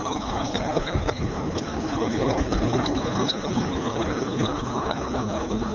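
RC4WD TF2 scale crawler truck's tyres spinning and crunching on rock and loose gravel, with a dense crackle of small stones scattering and rattling.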